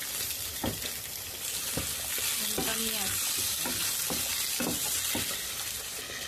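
Onion, garlic, ginger and sliced kamias (bilimbi) sizzling as they sauté in a nonstick pan, with a wooden spoon scraping and stirring through them about once a second.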